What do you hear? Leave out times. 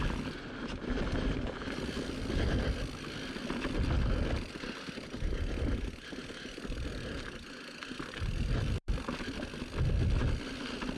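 Wind buffeting an action-camera microphone while a mountain bike descends a dirt trail at speed, with the steady rumble and rattle of knobby tyres and the bike over the ground.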